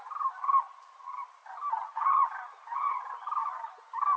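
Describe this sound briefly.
Cranes calling: many short calls in quick, overlapping succession, as from a group of birds.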